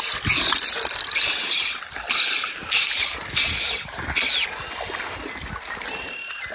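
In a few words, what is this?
fly reel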